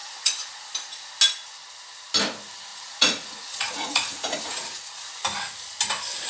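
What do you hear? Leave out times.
Onions, chopped red pepper and spices sizzling in hot oil in a small stainless steel saucepan, with a metal spoon scraping and clinking against the pot as they are stirred.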